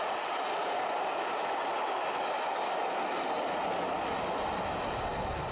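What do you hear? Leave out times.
Steam-hauled Pullman train, 35028 Clan Line with its Pullman carriages, passing close by at speed.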